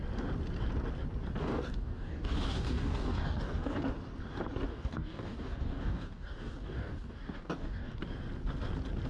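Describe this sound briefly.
Mountain bike ridden down a rough dirt trail: tyres rolling, with a steady rush of noise and many sharp knocks and rattles from the bike over bumps.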